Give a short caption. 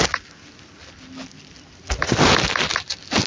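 Phone touchscreen keyboard typing.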